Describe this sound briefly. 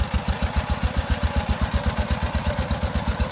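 Single-cylinder diesel engine of a công nông three-wheeled farm truck running with a steady fast chug.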